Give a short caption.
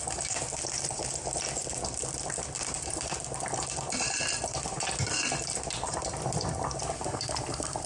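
Stovetop cooking: a steady crackle of many small pops and clicks from salmon simmering in a pot of broth beside a hot frying pan, with a few louder ticks.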